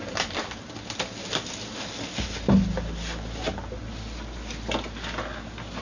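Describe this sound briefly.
Plastic shrink wrap torn off a sports card box and crinkled in the hand, with crackles and handling clicks.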